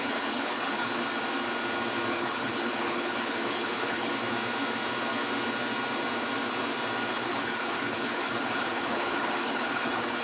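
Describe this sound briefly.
Metal lathe running steadily, its motor and headstock giving a constant hum and whine.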